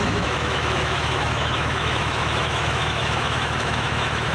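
Lifted Chevy Silverado pickup's engine running at low speed as the truck drives past and pulls into a parking space, with a steady low hum that drops slightly in pitch about half a second in.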